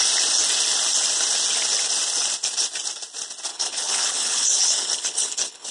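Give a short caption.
Flour-battered bacon frying in a pan of hot oil.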